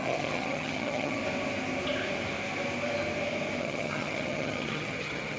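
Steady background hiss with a faint, even high-pitched whine running through it, and no speech.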